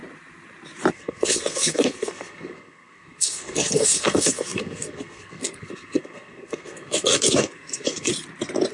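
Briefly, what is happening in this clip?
Cardboard packaging of a Sony ZV-E10 camera box being handled and opened by hand: intermittent bursts of scraping, rustling and tearing as flaps are pulled open.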